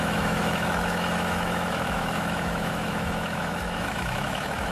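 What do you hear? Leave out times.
Tractor engine running with a steady, even drone.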